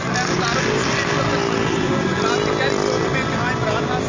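Busy street traffic, with motorcycle and auto-rickshaw engines running steadily and a mix of voices in the background.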